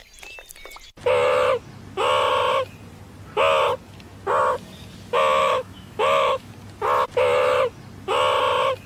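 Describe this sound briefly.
Turkeys gobbling.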